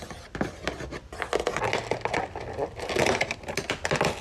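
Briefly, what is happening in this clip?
Long fingernails tapping and scratching on the cardboard of an advent calendar box, with paper tearing and crumpling as a door is opened and a small stone is unwrapped. Many quick taps and rustles come in clusters.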